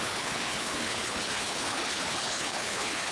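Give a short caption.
Steady rushing splash of water from a small garden fountain.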